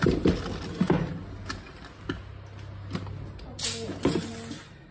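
Sharp plastic clicks and knocks from a spin-mop bucket and mop being handled: several in quick succession in the first second, then scattered, with a louder scrape and knock about four seconds in.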